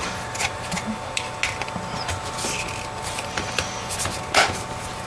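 An iPhone 5's screen assembly being pressed into its aluminum casing, its clips clicking into place: a few small plastic clicks and one sharper, louder snap about three-quarters of the way through.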